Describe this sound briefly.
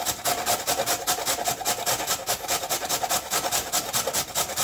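Carrot being grated by hand on a metal grater: quick, repeated rasping strokes.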